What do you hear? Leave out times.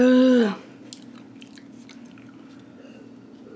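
A person chewing spicy chips with soft, scattered crunching clicks.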